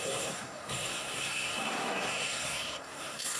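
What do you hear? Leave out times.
Steady scratchy rubbing from hands handling the wiring and connector of an opened power supply board.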